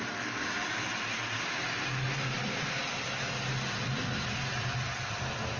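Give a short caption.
Electric model railway trains running on the layout's track: a steady whirring hum of locomotive motors and wheels on the rails.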